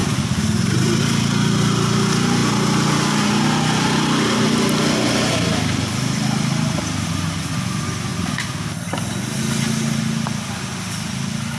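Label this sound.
engine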